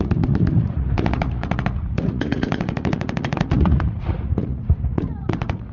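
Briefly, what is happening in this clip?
Machine guns firing blanks in rapid, overlapping bursts with short pauses between, over the low running of tank engines.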